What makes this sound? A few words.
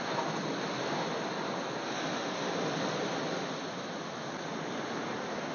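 ocean waves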